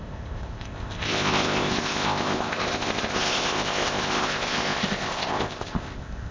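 A car tyre rolling over plastic-wrapped packs of round crunchy snack cakes, crushing them with a dense crackling crunch that starts about a second in and stops about five seconds in, over a low engine hum.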